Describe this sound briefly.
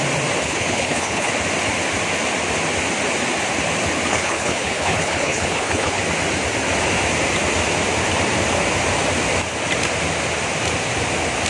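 Shallow river running over rocks.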